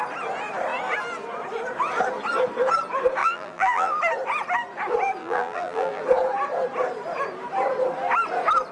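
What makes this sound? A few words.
dogs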